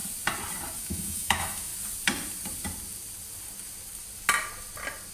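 Onions with ginger-garlic paste and spices sizzling in oil in a frying pan, with a spatula scraping and knocking against the pan about once a second. The loudest knock comes about four and a half seconds in.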